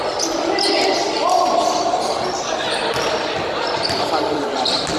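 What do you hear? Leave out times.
Pickup basketball on a hardwood gym floor: sneakers squeaking sharply again and again as players cut and stop, with the ball bouncing as it is dribbled, all echoing in a large hall.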